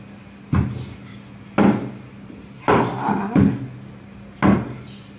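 Wooden rolling pin knocking against a wooden board while puri dough is rolled out: five sharp knocks about a second apart.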